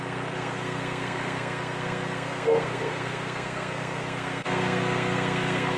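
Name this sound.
engine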